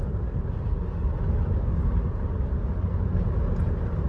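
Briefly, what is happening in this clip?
Steady low rumble of road and engine noise heard from inside a moving car's cabin at cruising speed.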